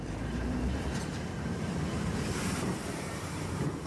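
Heritage electric tram passing close by, its wheels rumbling on the rails, heaviest in the first second, with a couple of brief sharp clicks.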